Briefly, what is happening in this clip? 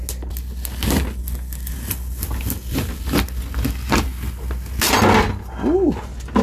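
Transfer paper being peeled off a vinyl decal on a plastic bucket, with crinkling of the paper and scattered knocks of the bucket being handled.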